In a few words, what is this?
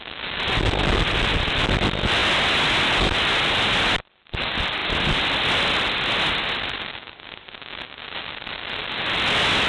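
radio static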